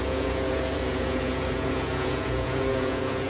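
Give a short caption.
Tractor engine and PTO-driven forage harvester running steadily under load while chopping standing maize, heard from inside the tractor cab as a constant drone with a steady whine.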